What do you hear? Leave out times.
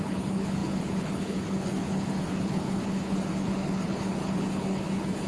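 Steady drone of running machinery with a strong, constant low hum, unchanging in pitch and level.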